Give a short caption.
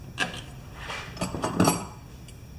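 Hand tools and metal engine parts clinking and knocking during disassembly of a small generator engine: scattered light clicks and rattles in small clusters.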